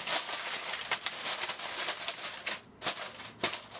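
Aluminium foil crinkling and crackling as it is pressed and crimped down over a bowl, stopping near the end.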